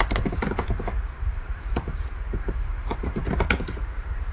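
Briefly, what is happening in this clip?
Typing on a computer keyboard.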